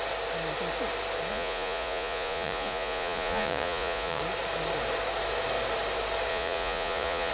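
Salon-type hair dryer blowing on its lowest speed with the heater off: a steady rush of air with a thin steady whine from the motor. There is a single brief knock about three and a half seconds in.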